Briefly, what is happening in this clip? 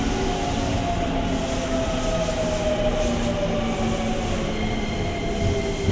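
JR East 205 series electric train running past with rolling wheel noise and a whine that falls slowly in pitch as the train slows.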